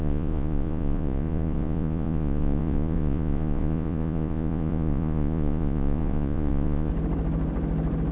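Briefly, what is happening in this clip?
Helicopter in flight: a steady engine and rotor drone with several constant hum tones over a fast, even blade chop, holding level throughout.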